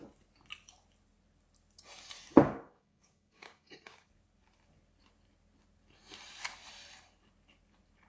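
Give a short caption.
Close-up eating sounds of a dongpo pork rice bowl: chewing with small clicks, and a metal spoon clinking and scraping against a ceramic bowl.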